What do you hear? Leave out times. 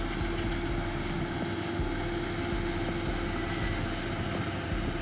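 A Komatsu D85E crawler bulldozer's diesel engine running steadily under load as it pushes dirt.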